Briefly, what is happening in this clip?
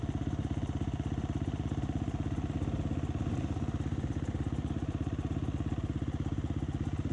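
Off-road motorcycle engines running at low revs.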